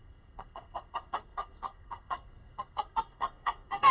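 Hen clucking, a quick run of short clucks about four a second, then a louder drawn-out squawk near the end.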